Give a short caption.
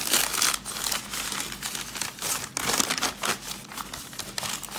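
Bubble wrap.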